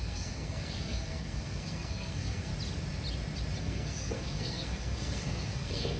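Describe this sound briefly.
Outdoor ambience: many small birds chirping in short, scattered calls over a steady low rumble.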